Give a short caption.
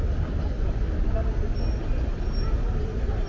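Busy city street ambience: steady traffic noise from passing cars, with the voices of many people talking nearby.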